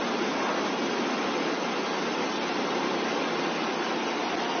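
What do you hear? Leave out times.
Sawmill log-processing line running: saws cutting through a log as it is fed on roller conveyors, a loud steady noise with a couple of brief knocks.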